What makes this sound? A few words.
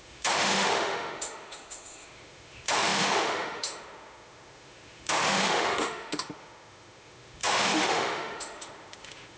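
pistol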